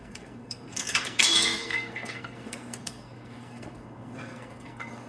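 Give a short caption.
Metal clinking and clanking from a gym cable machine: weight-stack plates knocking together and the stack's pin and cable handles being handled, in irregular bursts.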